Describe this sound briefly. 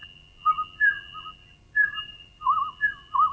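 Fairly quiet high whistling and bird-like chirping.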